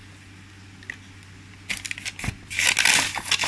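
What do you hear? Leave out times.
Baking parchment crinkling and rustling, with scattered small clicks and scrapes of a bowl being handled as cake batter is poured into a lined tin.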